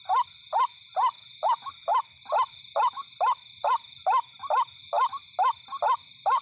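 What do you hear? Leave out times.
White-breasted waterhen calling.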